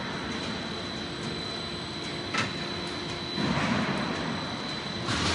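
Heavy-gauge purlin roll forming machine running, its rollers and chain drive making a steady mechanical noise with a thin high whine. There is a sharp click about two seconds in, and the noise grows louder about three and five seconds in.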